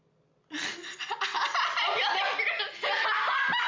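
Two teenage girls laughing loudly together, starting suddenly just under a second in after a near-silent pause.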